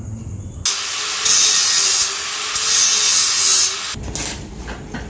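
Handheld angle grinder grinding on steel motorcycle sprockets. It comes in about half a second in, runs for about three seconds with two louder stretches, and cuts off.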